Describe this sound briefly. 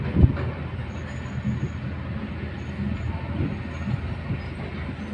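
Diesel engines of excavators and a dump truck running steadily at an earthmoving site, with scattered metallic clanks and knocks.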